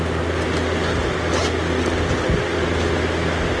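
A steady low mechanical hum, with a few faint light ticks in the first half.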